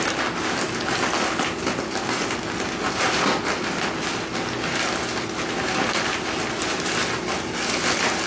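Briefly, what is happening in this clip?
Plastic zip-top bag crinkling and rustling in irregular bursts as it is handled while cooked chicken is pulled apart by hand.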